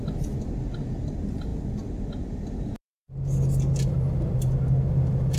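Steady road and engine noise of a car driving, heard from inside the cabin, with a low hum and faint regular ticking. The sound drops out briefly a little past halfway and cuts off shortly before the end.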